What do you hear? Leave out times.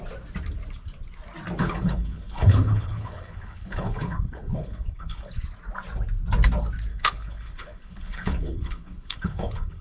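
Sea water slapping and sloshing against the hull of a drifting boat, with an uneven low rumble that swells and fades and scattered small knocks.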